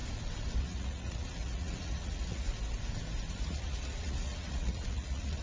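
Heavy rain falling steadily, with a constant deep rumble underneath.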